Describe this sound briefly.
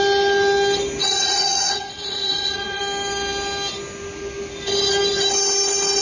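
Axiom CNC router's spindle running with a steady high whine as a small end mill cuts letters into a wooden sign board. Three louder, hissing stretches of cutting break in.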